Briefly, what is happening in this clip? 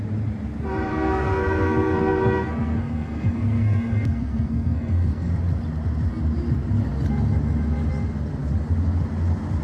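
Diesel tractor engines running as lit-up parade tractors pass, a steady low rumble.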